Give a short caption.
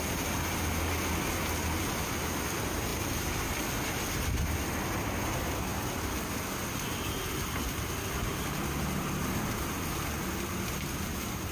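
Stir-frying in a large iron wok over a gas burner: steady burner noise and sizzling food.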